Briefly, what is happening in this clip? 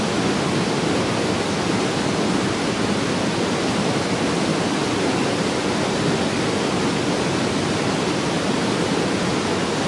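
Waterfall rushing steadily: an even, unbroken noise of falling water.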